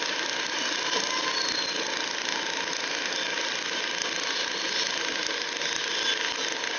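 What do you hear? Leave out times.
A handheld electric blower running steadily, an even rushing hiss of air with a faint motor whine.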